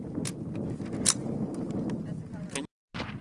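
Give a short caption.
Gunshots from several shooters firing rifles at once: many sharp cracks at irregular intervals, some coming in quick runs of two or three.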